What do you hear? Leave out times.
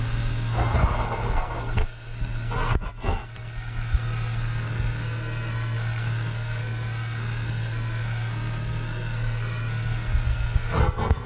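Fishing boat's engine running steadily under way, a constant low drone with water rushing past the hull.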